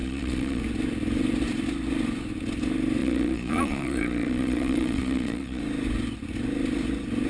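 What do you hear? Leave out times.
KTM 990 Adventure's V-twin engine running at low revs, its note wavering up and down with the throttle as the motorcycle works slowly up a steep, rocky trail.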